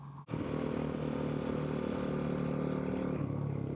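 Motorcycle engine running steadily while riding, with wind noise over it. The sound jumps louder about half a second in, and the engine note drops slightly near the end.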